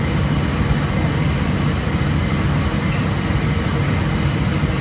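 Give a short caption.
Rotogravure printing line running: a steady mechanical noise with a low hum underneath, unchanging throughout.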